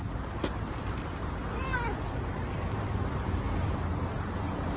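Domestic cat giving one short meow that rises and falls, about two seconds in, over a steady low background rumble.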